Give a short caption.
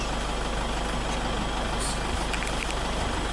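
Safari vehicle's engine idling steadily.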